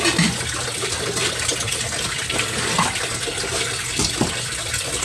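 Water trickling and splashing in a basin as fish is washed by hand, with a few light knocks.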